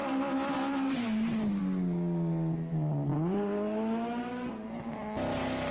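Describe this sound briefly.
Modified cars driving off under hard acceleration, one after another.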